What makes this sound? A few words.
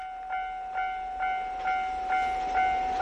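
level crossing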